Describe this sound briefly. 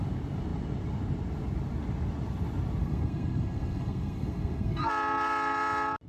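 ALCO RS-1 locomotive's turbocharged six-cylinder ALCO 539 diesel running with a steady low rumble.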